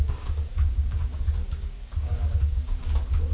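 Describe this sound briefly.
Computer keyboard typing: a faint, quick run of keystrokes.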